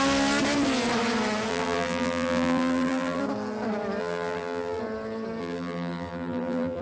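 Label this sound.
race car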